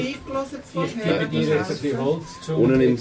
der hüttenwart und die anderen, im goli am grabserberg